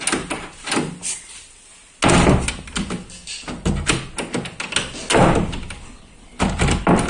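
A wooden door fitted with a mortise lever-handle lock is worked and shut against its frame. A few light clicks from the handle and latch come first, then three heavy knocks about three seconds apart; the first, a little under two and a half seconds in, is the loudest, and rattling follows each one.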